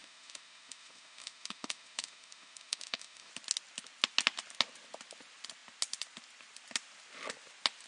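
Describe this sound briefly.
Bread dough being mixed and kneaded by hand in a plastic food container: irregular sticky clicks and squishes, with occasional knocks of the container.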